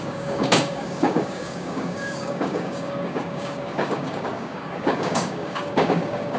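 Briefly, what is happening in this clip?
Inside a JR 213-series electric train on the move.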